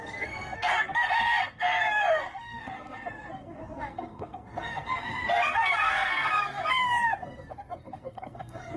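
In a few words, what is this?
rooster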